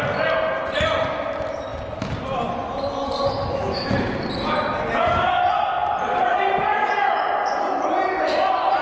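A basketball bouncing on a hardwood gym floor during play, with the voices of players and spectators echoing in the large gym. The voices grow louder about halfway through.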